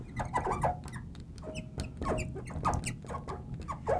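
Marker pen writing on a glass lightboard: a quick irregular string of short squeaks and little taps as the letters are drawn.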